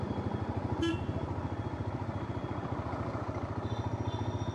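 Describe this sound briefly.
Motorcycle running along the road.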